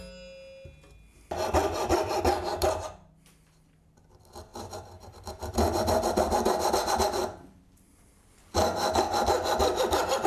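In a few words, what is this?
handsaw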